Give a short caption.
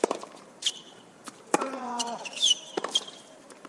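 Tennis rally on a hard court.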